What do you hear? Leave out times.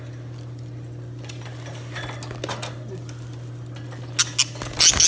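Rattling and scuffling in a parakeet's wire cage as a hand reaches in for the bird: a few faint clicks.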